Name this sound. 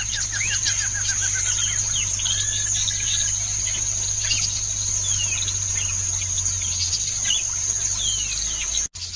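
songbird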